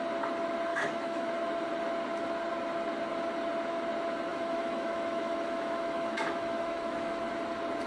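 Steady electrical hum with a clear high tone over a lower one, from off-grid solar power equipment, with two light clicks, about half a second in and again about six seconds in.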